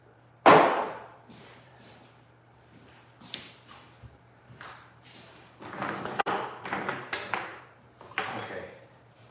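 A single loud thump about half a second in, then a scatter of light knocks and clicks as small objects are picked up and set down on a worktable, thickest from about five and a half to seven and a half seconds in.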